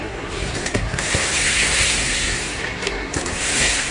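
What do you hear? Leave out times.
A hand rubbing and brushing over a corrugated cardboard carton: three stretches of hissy rustling with a few light clicks between them.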